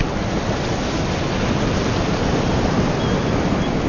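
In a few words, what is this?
wind and surf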